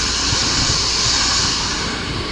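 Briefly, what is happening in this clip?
Pressure washer running steadily while its wand sprays water onto wooden deck boards, a hiss of spray over a steady motor drone.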